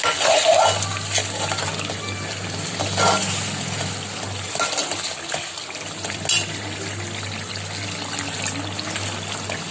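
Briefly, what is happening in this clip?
A steel spoon stirs and scrapes mutton cooking in yogurt masala and stock in an aluminium pot. The mixture sizzles and bubbles, and the spoon clinks against the pot now and then, over a steady low hum.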